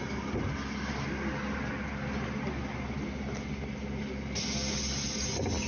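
A trolleybus standing at a stop with its door open: a steady low hum with a couple of light knocks, then a hiss that comes in about four seconds in. A high whining cry begins near the end.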